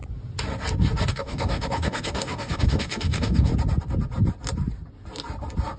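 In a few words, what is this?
rubbing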